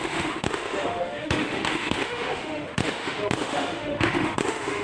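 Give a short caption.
Boxing gloves smacking into focus mitts in a string of sharp, irregularly spaced punches during pad work, over the clamour of a busy gym.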